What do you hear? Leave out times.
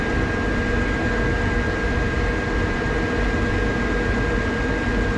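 Crane truck's engine running steadily under load as the crane lifts a grain-dryer fan and burner unit.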